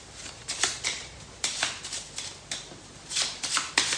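A small deck of affirmation mini cards being shuffled by hand: soft, irregular clusters of card-edge clicks and flutters.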